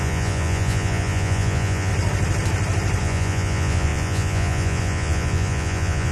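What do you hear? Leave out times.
Engine of a generator running steadily at a constant speed, an even low throb, powering phone chargers during a power cut.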